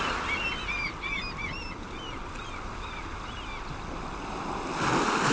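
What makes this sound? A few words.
waves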